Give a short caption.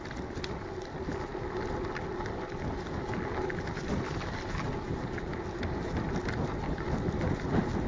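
Mountain bike riding fast along a dirt and gravel track: tyre noise and wind on the handlebar-mounted camera, growing louder as the bike speeds up, with scattered clicks and rattles from the bike over the rough surface.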